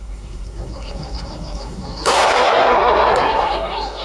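An SM-70 automatic firing device (directional anti-personnel mine) on the East German border fence going off: one sudden loud blast about two seconds in that dies away over the next second and a half.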